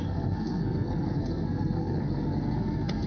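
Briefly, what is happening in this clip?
Steady in-flight cabin noise of a jet airliner heard from a window seat beside the engine. It is a constant low rumble of turbofan engine and rushing airflow that does not change in level.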